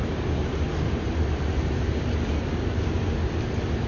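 Steady low rumble of road traffic, with no sudden events.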